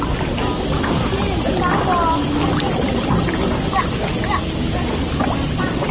Carp Lake, Shoufeng Township - In the lake side
In the lake side, Yacht, Tourists, Hot weather
Zoom H2n MS+XY
28 August 2014, 10:39